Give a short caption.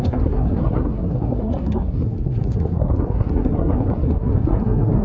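Wind buffeting the microphone of a rear-facing action camera worn by a rider moving fast downhill on a mountain-bike trail, as a steady, loud rumble. Frequent small clicks and knocks run through it from the bike and gear rattling over the rough dirt track.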